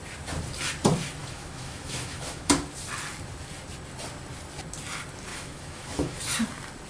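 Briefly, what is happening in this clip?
Hands pressing and patting a soft ball of dough on an oilcloth tabletop.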